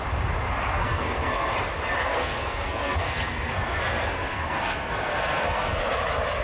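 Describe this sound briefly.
Airbus A320 jet airliner on final approach.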